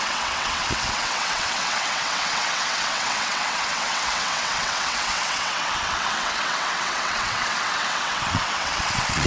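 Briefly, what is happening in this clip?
Beagle hounds giving tongue in a few short, distant cries over the steady rush of a rocky moorland stream. A couple of low buffets of wind hit the microphone.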